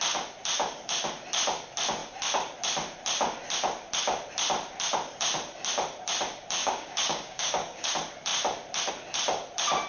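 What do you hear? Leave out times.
Jump rope skipping on a wooden floor.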